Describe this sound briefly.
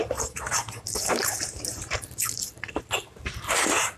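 A person eating a chicken curry and rice meal close to the microphone: chewing with crisp, crunchy bites and many irregular sharp mouth clicks.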